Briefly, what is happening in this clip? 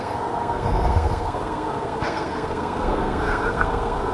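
Yamaha Fazer 250's single-cylinder engine running steadily while the motorcycle is ridden slowly, with wind rumbling on the microphone.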